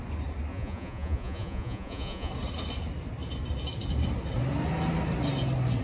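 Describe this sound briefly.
Metro X'Trapolis electric train running at the platform with a steady low rumble.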